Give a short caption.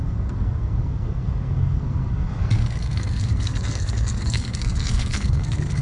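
A freshly landed jack being handled on a bass boat's deck.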